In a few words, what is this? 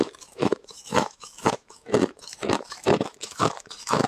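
ice chewing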